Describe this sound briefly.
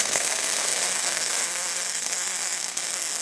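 Electric arc welding on a steel tube frame: a loud, steady hissing sizzle in several runs with short breaks between them.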